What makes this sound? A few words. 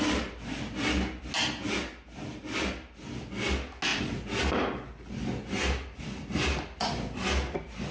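hand tools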